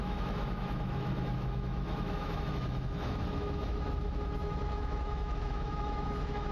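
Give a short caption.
Freight train led by two CN GE diesel-electric locomotives approaching and passing close by.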